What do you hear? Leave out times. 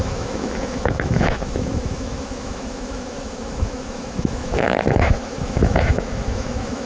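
Honeybees buzzing over an open, crowded hive, with several short knocks and scrapes of a metal hive tool levering wooden frames apart.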